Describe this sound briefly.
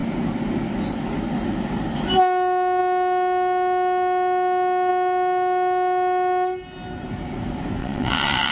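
WDG-3A diesel-electric locomotive's 16-cylinder ALCO engine running with a steady low rumble.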